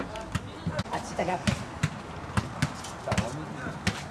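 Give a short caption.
Futsal players shouting to each other on the court, with a scatter of sharp knocks from the ball being kicked and feet on the artificial turf.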